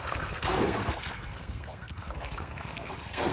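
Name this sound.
water splashing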